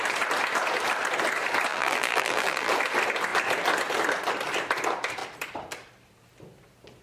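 A roomful of people applauding, dense steady clapping that dies away about five and a half seconds in.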